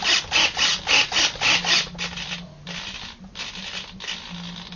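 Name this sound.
servo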